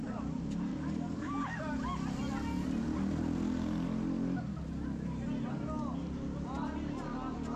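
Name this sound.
car engine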